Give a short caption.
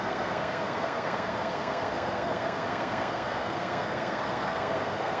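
Steady drone of jet engines and rushing air heard from inside the cabin of a large jet aircraft in flight, even and unchanging throughout.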